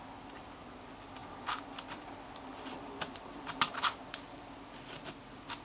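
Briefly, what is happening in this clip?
Gyrobifastigium twisty puzzle being turned by hand: irregular clicks and clacks of its layers turning, some in quick clusters of two or three, with quieter gaps between.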